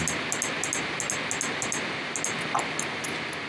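Light, irregular clicks of a computer mouse and keyboard, roughly two or three a second, as a 3D viewport is worked. A brief hummed 'mm' from a voice comes right at the start.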